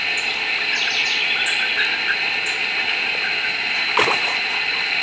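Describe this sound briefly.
Ducklings giving scattered short, faint peeps over a steady high hiss.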